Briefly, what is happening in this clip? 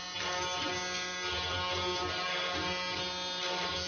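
SilverBack 6060 benchtop CNC router carving a wood board: the spindle runs with a steady whine of several tones while the bit cuts through the wood, the cutting noise rising and falling as the gantry moves.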